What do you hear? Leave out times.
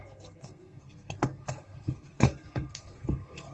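Small plastic phone casing parts being handled and set down on a work mat: a scattering of light clicks and taps.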